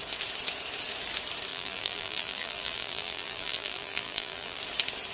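Rain: a steady hiss of falling drops with many small crisp ticks.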